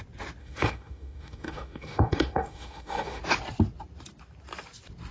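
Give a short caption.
Hands opening a folded paperboard takeaway box.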